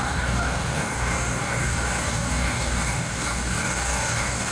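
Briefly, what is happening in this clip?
Scale RC Unimog crawler truck creeping over dirt with a steady, low, diesel-like engine drone, over chatter in the hall.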